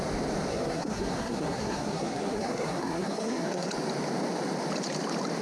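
Shallow stream running over stones: a steady rush of water, with a few faint sharp ticks about three and a half seconds in and again near the end.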